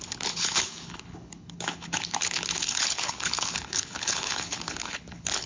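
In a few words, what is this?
card pack wrapper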